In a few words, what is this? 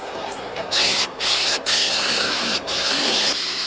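spray paint can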